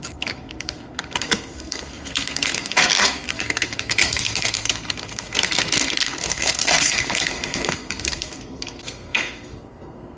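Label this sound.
plastic label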